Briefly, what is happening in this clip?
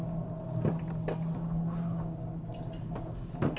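Alpine coaster sled being hauled up the lift section on its rails: a steady mechanical hum and drone, with irregular sharp clacks and knocks from the sled rattling on the track.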